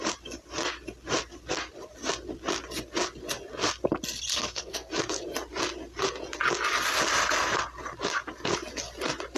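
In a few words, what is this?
ice chewing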